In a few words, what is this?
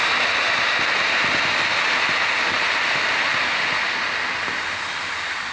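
air mattress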